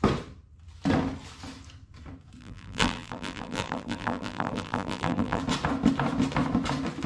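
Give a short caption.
Utility knife blade slicing through a sheet of cardboard.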